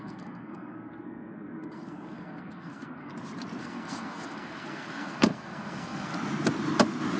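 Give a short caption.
Steady rushing background noise that grows slightly louder.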